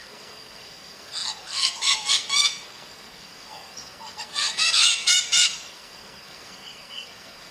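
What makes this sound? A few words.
parakeet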